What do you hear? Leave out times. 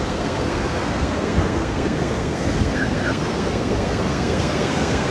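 Steady wash of surf breaking on a sandy shore of a rough sea, with wind on the microphone. A few faint distant voices of people on the beach cut through now and then.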